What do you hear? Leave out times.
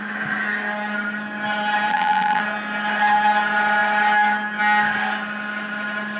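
N-Gravetek Y4S CNC desktop engraving machine running a cutting program.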